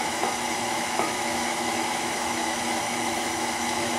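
KitchenAid stand mixer running steadily at low speed with a dough hook in a glass bowl of flour, a constant motor hum and whine. A few light clicks in the first second or so.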